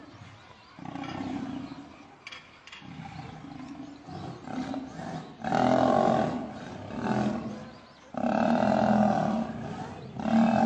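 Lions snarling and growling in a fight as several lionesses set on a male lion, who snarls back with his mouth wide open. The sound comes in repeated bursts about a second long, louder from about five and a half seconds in.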